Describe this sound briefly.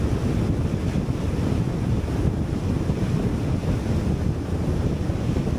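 Steady low rushing of wind and road noise from a car driving on an expressway at speed.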